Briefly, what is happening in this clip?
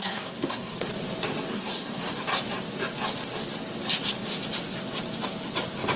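Cheese-filled tortillas frying on a flat-top griddle: a steady sizzle with scattered crackles and pops. A spatula scrapes and taps on the griddle now and then.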